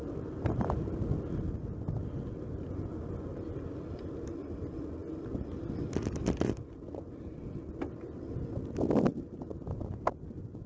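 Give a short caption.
Riding a bicycle with a handlebar-mounted action camera: steady wind rumble on the microphone and road noise, with frequent sharp clicks and rattles from the bike and mount over the road surface and a few louder knocks scattered through.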